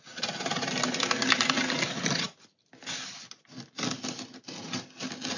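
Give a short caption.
Corrugated cardboard shipping box being opened by hand: cardboard rubbing and scraping, packing tape tearing, and a utility knife slitting the cardboard. It comes in stop-start stretches of noise broken by abrupt silent gaps.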